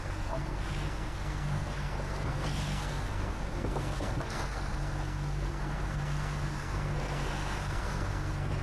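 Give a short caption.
Yamaha 115 outboard motor running steadily at trolling speed, with water rushing in the wake and wind on the microphone.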